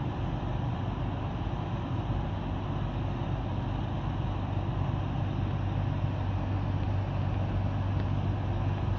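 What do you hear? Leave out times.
A boat engine running steadily: a constant low hum with an even rushing noise over it.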